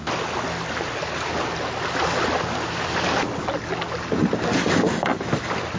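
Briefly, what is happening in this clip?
Gear being loaded into a Swift Prospector 14 canoe: several knocks and thumps.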